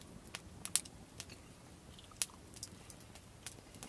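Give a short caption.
Wood campfire crackling, with irregular sharp pops and snaps, a few of them louder than the rest.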